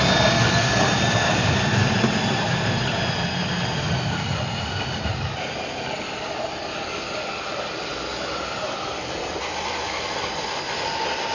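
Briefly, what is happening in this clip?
1/16-scale RC John Deere 9620RX quad-track model tractor driving, its motors and drivetrain giving a whine that wavers up and down in pitch.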